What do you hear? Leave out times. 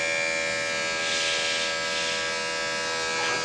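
Electric dog-grooming clippers running steadily: a constant buzzing hum as the blade is worked through the dog's coat, with a few sharp clicks along the way.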